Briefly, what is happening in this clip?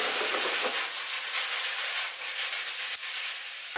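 Minced beef with peppers, spring onions and tomatoes sizzling steadily in a frying pan, stirred and scraped with a plastic spatula.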